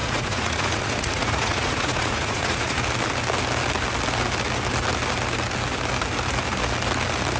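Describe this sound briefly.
Steady rain falling: an even hiss with scattered drop taps, and a few sharper taps.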